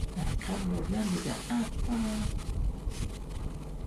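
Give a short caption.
A woman's voice murmuring softly with a few short wordless sounds, over a steady low background rumble.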